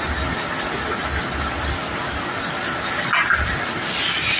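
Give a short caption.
Soft sounds of rice being eaten by hand from a plastic plate.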